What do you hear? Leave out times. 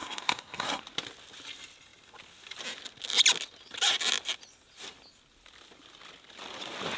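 Cabbage heads being cut from their stalks with a knife: crisp crunching and snapping of the stems and leaves among rustling leaves.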